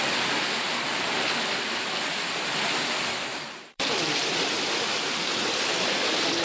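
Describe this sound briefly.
Fast floodwater rushing and churning over the ground, a steady loud noise of turbulent water.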